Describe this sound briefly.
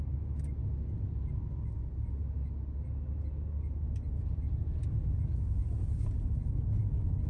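Steady low rumble of a car driving at highway speed, heard from inside the cabin: engine and tyre noise on the road.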